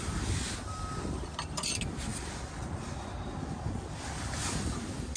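Steady rushing background noise, with a few light clicks about two seconds in and a sharp click near the end.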